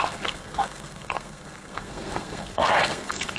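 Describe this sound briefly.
Close-up chewing of rowan berries: faint, irregular small crunches and mouth clicks.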